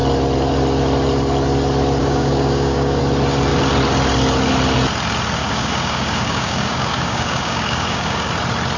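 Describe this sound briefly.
Engine running steadily with a low throb.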